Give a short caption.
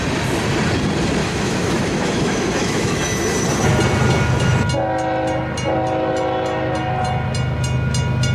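Grain train's covered hopper cars rolling past close by, wheels clacking over the rail joints.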